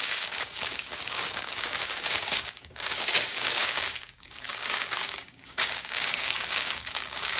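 Clear plastic bag crinkling as hands slide packets of diamond-painting drills into it, with a few brief pauses.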